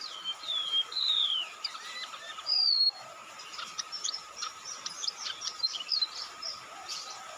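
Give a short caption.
Golden-bellied gerygone (rametuk laut) singing: a run of high, thin, shrill chirps and short falling whistles, over a steady high hum.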